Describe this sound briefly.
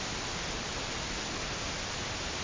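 Loud, steady static hiss, even across all pitches and unchanging throughout, with no voice over it.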